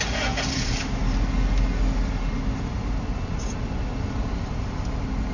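Car engine idling, heard from inside the cabin as a steady low rumble. A brief hiss comes in the first second.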